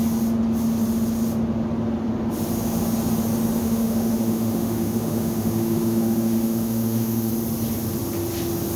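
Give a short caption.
Steady hum of running spray-painting equipment.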